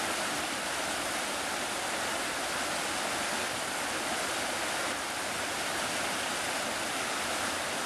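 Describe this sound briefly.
Fast-moving floodwater rushing across a road, a steady, even noise of flowing water.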